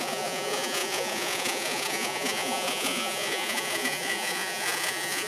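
Steady hiss-like ambient noise with no distinct events, joined about two seconds in by a faint, thin high tone.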